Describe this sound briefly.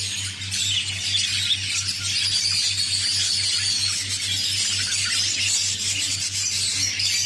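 A flock of budgerigars chattering and squawking together in a continuous, dense high-pitched warble, with a steady low hum underneath.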